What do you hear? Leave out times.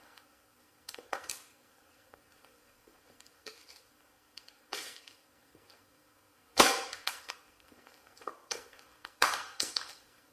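Small model railway houses cracking and crunching as a sneaker stomps and tramples them.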